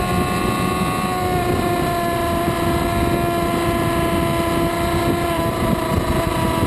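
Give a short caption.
Yamaha R6's inline-four engine running at high revs at speed, with a heavy rush of wind noise.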